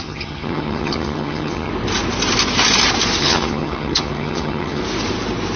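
A person chewing a large bite of a chicken sandwich, with soft wet mouth noises and faint crunches, close to the microphone. A steady low hum fills the car cabin and grows a little louder about half a second in.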